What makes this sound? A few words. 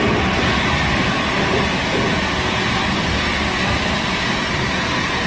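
steam locomotive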